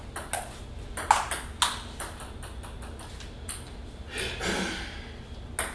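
Table tennis ball clicking off the paddles and the table in a quick rally that ends about one and a half seconds in, followed by a few sparser clicks and one more sharp click near the end.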